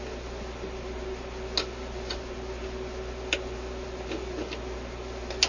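Sharp metallic clicks and taps as small parts of a record-changer mechanism are handled and fitted back by hand: about seven, unevenly spaced, the loudest near the end. A steady hum runs underneath.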